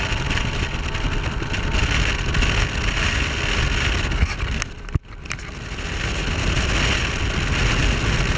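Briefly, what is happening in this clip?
Bass boat running at speed: wind buffets the microphone over the steady drone of its 150 hp Mercury OptiMax two-stroke outboard.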